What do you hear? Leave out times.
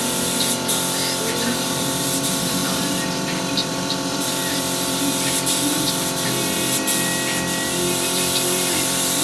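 Compressed-air spray gun hissing as it sprays finish onto wood.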